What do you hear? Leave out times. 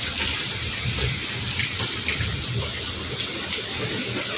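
Steady rain falling: a soft, even hiss with many scattered sharper drop taps.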